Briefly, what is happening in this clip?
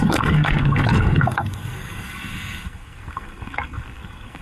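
Scuba diver breathing through a regulator underwater.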